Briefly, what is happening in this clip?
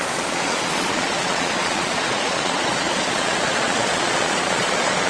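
Swollen torrent in flood.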